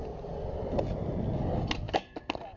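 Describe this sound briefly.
Skateboard wheels rolling on concrete, a steady rumble.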